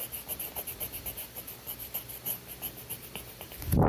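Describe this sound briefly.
Colour pencil shading on paper, a soft scratching.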